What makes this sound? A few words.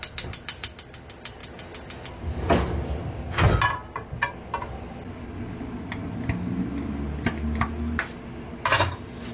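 frying food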